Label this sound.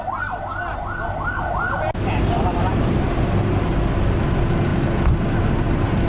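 siren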